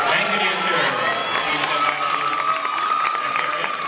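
Spectators cheering and shouting, with one long held high-pitched call and scattered clapping.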